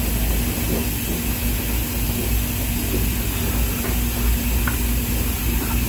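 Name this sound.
handling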